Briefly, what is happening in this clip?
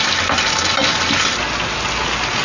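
Curry sauce sizzling in a frying pan while a wooden spoon stirs it, with scattered knocks of the spoon against the pan.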